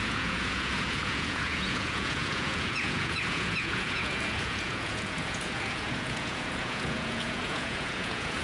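Steady outdoor hiss with a few short, high chirps about two and a half and three and a half seconds in.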